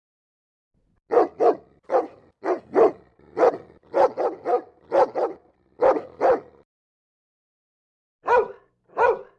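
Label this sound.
dog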